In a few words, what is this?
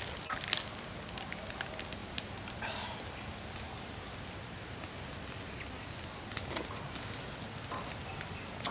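campfire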